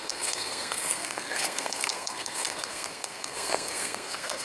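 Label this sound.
footsteps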